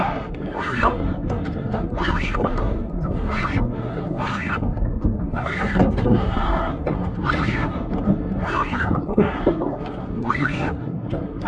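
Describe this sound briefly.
An angler breathing hard in short gasps and grunting with effort while pumping a heavily bent rod against a large fish, over steady wind and water noise.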